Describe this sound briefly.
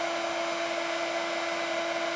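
Handheld craft heat gun blowing steadily as it melts embossing powder on a card.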